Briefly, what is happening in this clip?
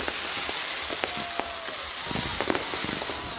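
Fireworks display: shells bursting in rapid overlapping bangs, with crackling throughout.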